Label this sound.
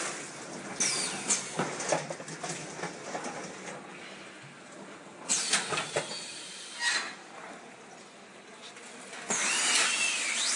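bottle washer spray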